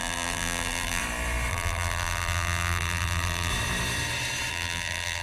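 Wet tile saw running and cutting through a tile, its diamond blade spraying water; the steady machine noise gets louder and deeper about a second in.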